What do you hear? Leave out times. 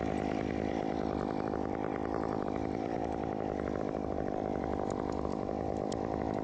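A small engine running steadily with a fast, even firing rhythm, neither revving up nor down.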